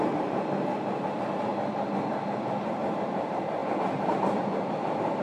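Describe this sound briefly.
Running noise heard inside a JR Kyushu 305 series electric train's motor car MoHa 305-106.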